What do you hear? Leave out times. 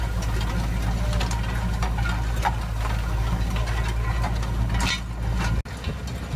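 Tractor engine running steadily while pulling a row-crop cultivator, with clicking and rattling from the implement.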